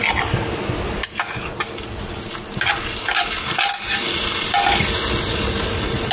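Hot ghee tempering of mustard seeds, pepper-cumin powder and curry leaves poured from a small pan into a pot of hot rasam, sizzling with a steady hiss from about halfway through. Scattered short clicks of metal utensils come before it.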